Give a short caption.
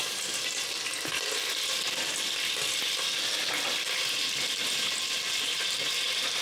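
Steady sizzle of food frying in fat in a pan.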